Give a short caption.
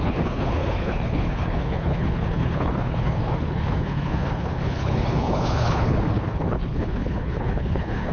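Wind buffeting the microphone while riding a 2005 Honda Future Neo underbone motorcycle at steady road speed.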